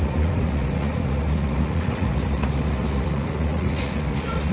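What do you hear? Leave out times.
Cummins ISM inline-six diesel of a 2001 Gillig Phantom transit bus running under way, heard from inside the cabin as a steady low drone with road noise.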